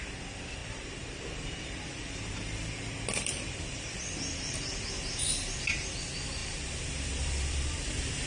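Pliers working a wire on a clay pot: a few sharp metallic clicks, two close together about three seconds in and one more about two seconds later. A crow caws once right at the beginning.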